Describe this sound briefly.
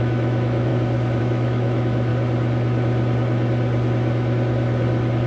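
Steady low electrical hum with an even hiss over it: the background noise of the recording microphone, with no other sound.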